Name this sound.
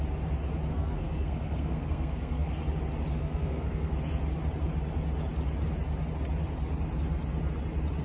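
train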